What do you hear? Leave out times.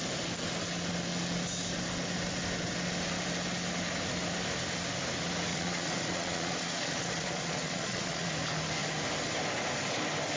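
Compact articulated loader's diesel engine running steadily under load while its front-mounted hydraulic mower attachment cuts through tall grass and weeds, a constant hum over a dense whir.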